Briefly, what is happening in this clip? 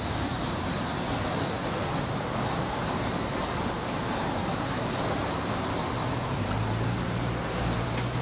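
Steady roar of city road traffic.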